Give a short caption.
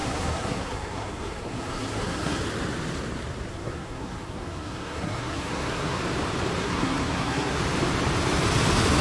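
Ocean surf, waves breaking and washing, with wind blowing.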